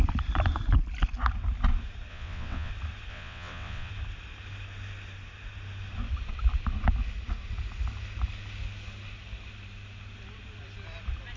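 Knocks and thumps of divers and their kit clambering over the tube of a rigid inflatable boat, then the boat's outboard engine running with a steady low hum that gets stronger from about four seconds in, with a few more knocks around the middle.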